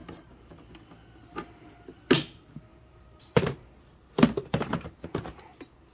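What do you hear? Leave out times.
A few sharp plastic clicks and knocks as the vacuum's dust bin is handled and fitted back.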